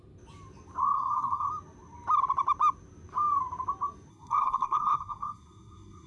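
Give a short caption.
Zebra dove (perkutut) cooing.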